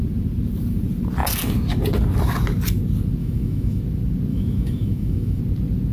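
Plastic binder sleeve page crinkling and crackling as it is turned, a cluster of crackles lasting about a second and a half, loudest at the first one.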